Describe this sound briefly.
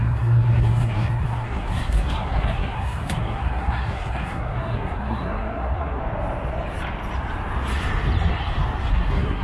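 Outdoor ambience while walking along a grassy path: soft footsteps and rustle.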